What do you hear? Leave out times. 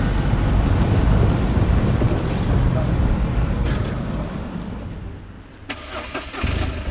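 Petrol pump running with a steady hum while fuel goes into the tank.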